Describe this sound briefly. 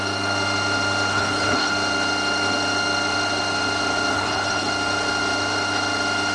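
Milling machine spindle running at 1,600 RPM with an engraving cutter scribing a line in an aluminium block: a steady mechanical whine of many tones over a low hum.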